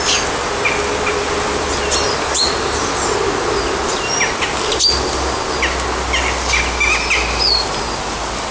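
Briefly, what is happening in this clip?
Small garden birds calling: short, scattered chirps and tweets, with a few sharp ticks.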